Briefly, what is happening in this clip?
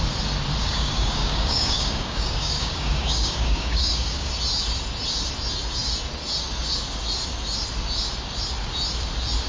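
Summer insects calling steadily in the park's trees, high and continuous, with a fast repeating pulsed call and some bird calls over a low rumble.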